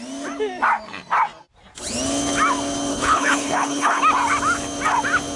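A small dog whines and yips in rising and falling cries; about two seconds in, a pressure washer's motor comes in and runs steadily, with the hiss of its spray jet, while dogs yap excitedly at the spray.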